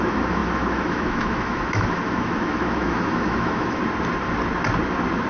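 Two sharp computer keyboard key presses, about three seconds apart, the first louder with a low thump. Under them runs a steady background hum and hiss.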